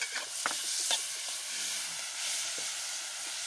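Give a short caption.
Water spinach (morning glory) being stir-fried in a hot pan: a steady sizzle, with irregular clicks and scrapes from the stirring.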